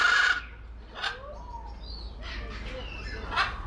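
Macaw squawking: a loud, harsh screech that breaks off about half a second in, followed by quieter, shorter squawks and chatter.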